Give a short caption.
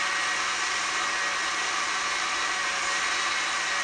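Electric stand mixer running, beating egg yolks with sugar.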